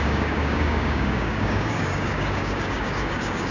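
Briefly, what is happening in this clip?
Steady outdoor background of distant road traffic, with short bird chirps scattered through it and a few sharp clicks.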